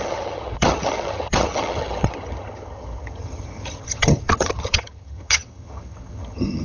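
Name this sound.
pistol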